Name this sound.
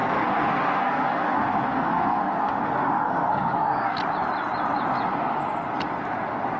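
wind noise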